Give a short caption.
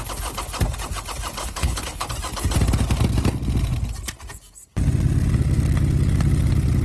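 Buell Lightning's Harley-Davidson Sportster-based air-cooled V-twin being started for the first time after a rear head-gasket replacement: it stumbles in several short tries.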